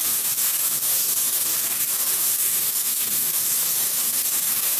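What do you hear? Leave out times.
Kitchen tap running steadily into a plastic bowl of dried eru leaves, water splashing onto the leaves as the bowl fills.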